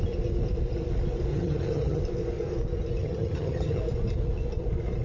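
Wind rumble and road noise on a seat-mounted camera as a Brompton folding bike rolls along the street, with a steady hum underneath.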